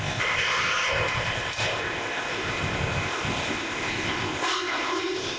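Two short vehicle horn honks, about four seconds apart, the second lower in pitch, over a steady low hum.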